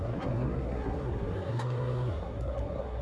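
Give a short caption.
Car engine and road rumble heard from inside the cabin while driving.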